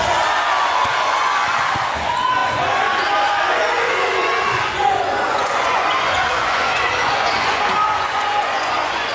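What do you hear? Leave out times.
Live basketball play in a large gym: a ball dribbled on the hardwood floor, short sneaker squeaks, and the crowd's voices underneath.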